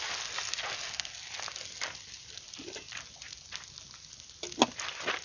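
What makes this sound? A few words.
frying pan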